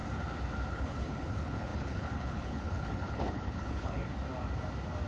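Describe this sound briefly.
Running noise of an electric train heard from inside the carriage: a steady low rumble of wheels on rail, with a faint steady high tone over it.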